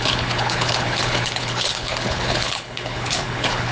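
Plastic blind-bag packet crinkling and crackling in the hands as it is being opened, a quick irregular string of small sharp crackles.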